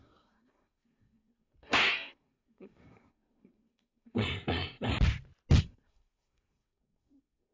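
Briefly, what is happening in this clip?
Pug and corgi puppies barking while they play-fight.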